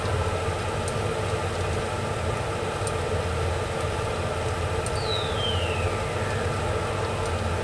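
Steady low hum and hiss from the stovetop as covered pots steam on it, with a faint whistle falling in pitch about five seconds in.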